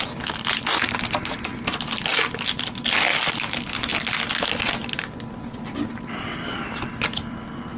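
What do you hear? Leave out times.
Foil Pokémon booster pack wrapper crinkling and crackling as it is torn open by hand.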